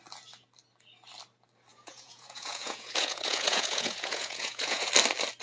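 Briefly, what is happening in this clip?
Clear plastic packets crinkling and rustling as fabric is handled and pulled out of them.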